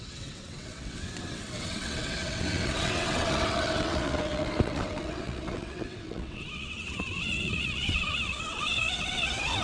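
Electric motors and geared drivetrains of RC scale crawler trucks whining as they climb through snow, the pitch rising and falling with the throttle. A lower whine fills the first half, a higher one takes over in the second half, and there is a single sharp tick about halfway through.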